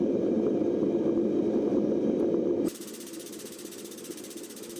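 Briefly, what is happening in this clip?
Air-driven pump of a 20-ton air-over-hydraulic bottle jack running as the press squeezes a hot steel bar. It switches back and forth between a loud, deep steady hum and a quieter, fast, even chatter of pump strokes.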